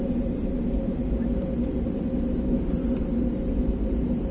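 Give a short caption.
Jet airliner cabin noise while taxiing before take-off: the twin turbofan engines running at low taxi thrust make a steady hum over a low rumble, unchanging in level throughout.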